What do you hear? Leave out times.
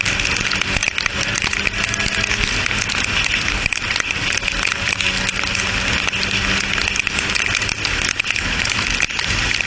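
Yamaha street bike riding at highway speed.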